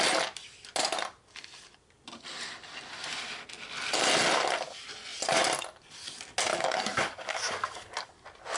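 Small plastic construction-kit pieces clattering as they are scooped up and dropped into a box, in half a dozen separate bursts of rattling.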